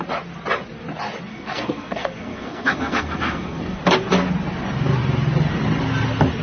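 A large knife chopping red snapper into pieces on a wooden log block: a run of light knocks, with two louder chops about four seconds in and another near the end. A low steady hum sits underneath in the second half.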